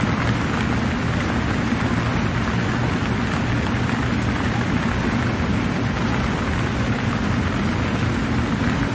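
Steady, even hiss with a faint low hum beneath it, unchanging throughout.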